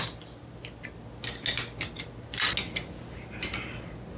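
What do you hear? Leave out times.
A small open-end wrench clinking on the steel mounting bolts of a stepper motor and vent valve as they are turned, a loose scatter of short metallic clicks with pauses between.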